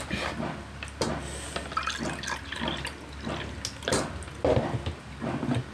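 Water being poured into a drinking cup, with small drips and clicks. Two sharp knocks come a little past halfway, the second the loudest, as a container is set down on the table.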